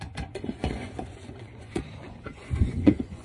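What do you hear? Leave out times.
Handling noise from a phone being moved about and brushing against clothing: scattered light clicks and rustles.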